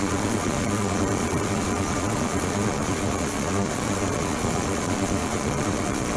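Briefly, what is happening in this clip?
Ultrasonic cleaning tank running: a steady buzzing hum with a thin high whine above it and a constant noisy hiss, unchanging throughout.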